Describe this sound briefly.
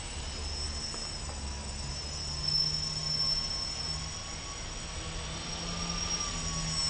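A small electric RC plane's motor and propeller whining, its pitch wavering up and down with the throttle.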